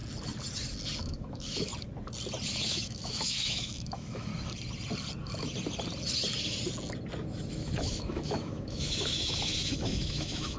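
Megabass spinning reel being cranked, its gears giving a run of small quick clicks.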